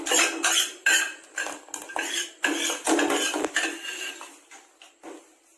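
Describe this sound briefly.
A ladle scrapes and clinks against the sides and bottom of a stainless steel saucepan as a thickening chocolate pudding mixture is stirred.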